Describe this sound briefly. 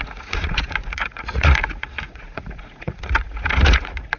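Underwater sound picked up through a GoPro's waterproof housing on a chum pot.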